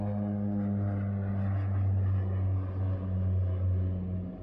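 OV-10 Bronco's twin turboprop engines and propellers giving a loud, steady low drone as it flies past, the pitch easing down slightly partway through as it passes and banks away.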